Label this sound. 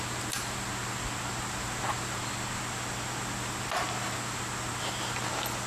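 knocks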